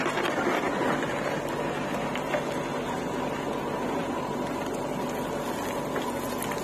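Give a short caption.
JCB 3DX backhoe loader's diesel engine running steadily under load as the backhoe digs and lifts a bucket of earth.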